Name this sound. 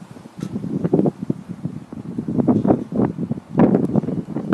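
wind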